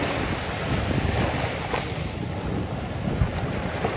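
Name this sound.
ocean waves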